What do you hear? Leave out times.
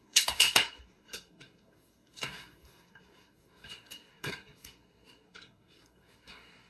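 AR-15 rifle parts being handled and fitted back together: irregular metallic clicks, clacks and knocks as the upper and lower receivers and small parts are worked.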